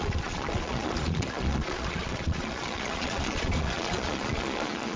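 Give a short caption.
Water rushing and splashing along the wooden hull of a Welsford Pathfinder yawl sailing through choppy water.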